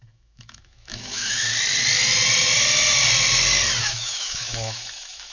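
Corded electric drill boring a hole through a piece of laminate flooring, running for about three seconds, its whine rising as it spins up and dropping away as it stops. A few light taps come before it.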